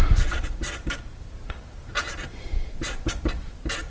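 Milwaukee Inkzall fine point marker's acrylic nib scratching across a pine board, writing out a word in a run of short strokes with brief pauses between them.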